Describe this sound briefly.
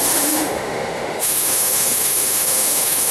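Five-axis automatic spray painting machine spraying cabinet door panels.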